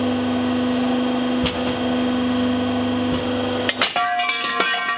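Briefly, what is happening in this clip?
Hydraulic press's pump motor humming steadily while the ram bears down on a cast aluminium Suzuki V-Strom 1000 motorcycle engine block.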